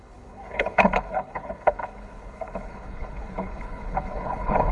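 A bicycle on the move: a few knocks and rattles about a second in, then a rush of wind and tyre noise that grows steadily louder.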